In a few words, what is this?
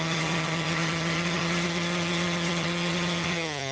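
chainsaw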